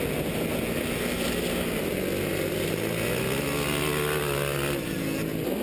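Vehicle engine running at speed under rough, gusty rumble, likely wind on the microphone. In the middle the engine note climbs in pitch. It changes abruptly about four and a half seconds in.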